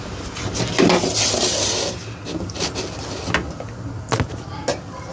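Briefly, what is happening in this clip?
Wooden spoon stirring tamarind chutney in a wok, with scattered knocks and scrapes against the pan.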